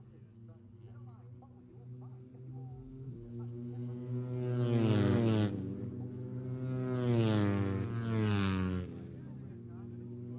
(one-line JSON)
{"title": "Silverstone Circuit, Towcester, UK - british motorcycle grand prix 2021 ... moto three ...", "date": "2021-08-27 13:15:00", "description": "moto three free practice two ... maggotts ... olympus ls 14 integral mics ...", "latitude": "52.07", "longitude": "-1.01", "altitude": "158", "timezone": "Europe/London"}